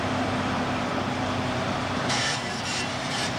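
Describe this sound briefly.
Liebherr R992 hydraulic excavator's diesel engine running steadily while it digs and dumps blasted rock into a dump truck. Rocks crash and clatter several times.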